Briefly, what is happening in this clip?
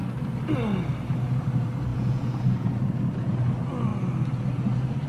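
Boat's outboard motor running steadily, a constant low hum, with water washing along the hull.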